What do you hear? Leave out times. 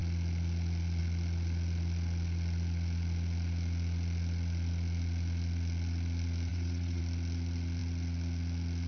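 Turboprop airliner's propellers and engines droning steadily, heard inside the cabin: a deep constant hum with a few steady overtones over a wash of air noise.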